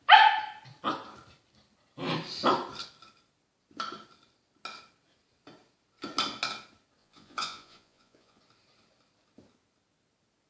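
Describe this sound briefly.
Puppy barking in a string of short barks at a hairbrush it is wary of, keeping its distance.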